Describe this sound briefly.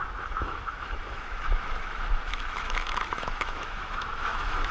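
Water rushing and splashing around a rider sliding down a water slide, heard up close from a rider-worn camera.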